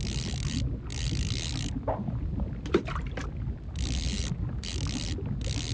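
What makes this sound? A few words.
fishing reel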